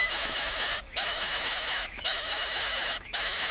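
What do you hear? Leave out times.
Greater coucal nestling hissing.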